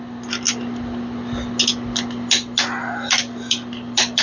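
Sharp metallic clicks from a ratcheting torque wrench and socket, about a dozen in uneven pairs and singles, as the connecting-rod cap nuts of a small-block Chevy are run down and torqued to 45 ft-lb.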